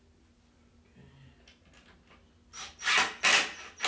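Cordless drill driving a screw into the bamboo top of a kitchen cart, in three or four short loud bursts starting about three seconds in, with the screw grinding into the wood.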